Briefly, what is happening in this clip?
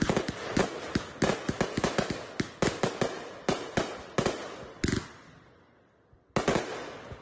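Fireworks going off: a string of sharp bangs, each fading away afterwards.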